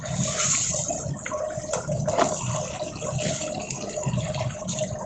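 Water running from a garden hose and splashing on wet paving, with a few faint knocks.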